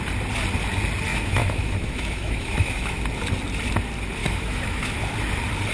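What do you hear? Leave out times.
Steady rush of the sea along the bow of a boat under way, with a low rumble of wind on the microphone and a few faint splashes.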